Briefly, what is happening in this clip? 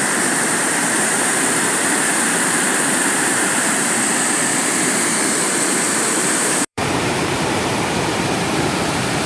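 Floodwater pouring over a dam spillway in a steady, loud rush.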